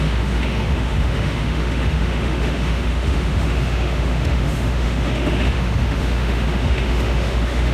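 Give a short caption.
Steady low rumble of background room noise with no distinct events, only a few faint clicks.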